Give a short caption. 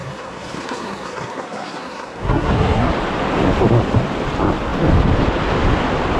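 Fast river water rushing past an inflatable packraft, with wind buffeting the microphone.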